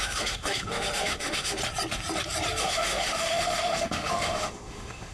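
A metal wire whisk beating eggs and sliced onions in a wooden bowl: quick, dense scraping strokes against the wood that ease off about four and a half seconds in.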